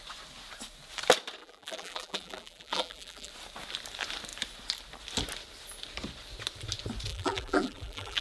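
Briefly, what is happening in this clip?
Three-week-old Weimaraner puppies squirming and jostling together on bedding: scuffling, rustling and small puppy noises.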